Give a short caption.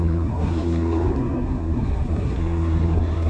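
A motor running steadily: an even low hum with several held tones that does not change.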